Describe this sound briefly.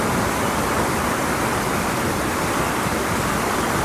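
Steady, even rushing noise with no separate events and no change in loudness.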